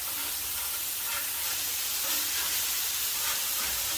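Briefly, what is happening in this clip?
Thin smash burger patties sizzling steadily on a hot Blackstone steel griddle, still frying on their first side with moisture cooking out.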